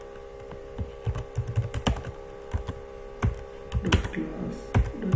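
Typing on a computer keyboard: irregular keystroke clicks, in short runs with pauses, as code is entered. A steady low hum runs underneath.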